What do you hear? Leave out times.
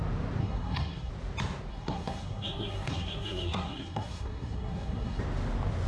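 Heavy butcher's cleaver chopping beef on a round wooden tree-trunk chopping block.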